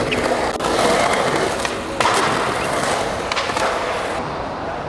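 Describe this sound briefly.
Skateboard wheels rolling over the concrete of a skatepark bowl, a steady gritty roar, with several sharp clacks of the board on the concrete.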